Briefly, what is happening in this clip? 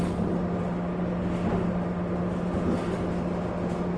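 Heuliez GX 137 city bus standing with its engine idling, a steady hum.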